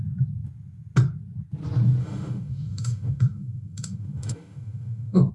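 About five sharp, isolated clicks and taps spaced irregularly, over a steady low hum.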